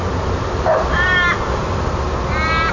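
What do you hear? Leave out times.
Crow cawing.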